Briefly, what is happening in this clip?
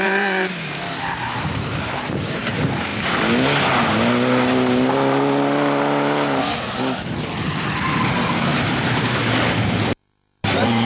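Rally car engines revving hard, their pitch climbing and dropping through gear changes as several cars in turn slide past on a loose gravel course, with the hiss of tyres scrabbling on the gravel.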